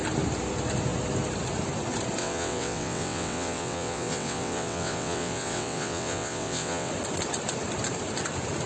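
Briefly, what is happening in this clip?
Steady rush of floodwater pouring through a street, heard as an even noise. Scattered short faint tones and clicks sit over it.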